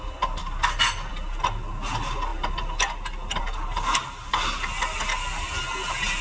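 Irregular clicks and taps of mechanic's hand tools during suspension work, over a steady background hum.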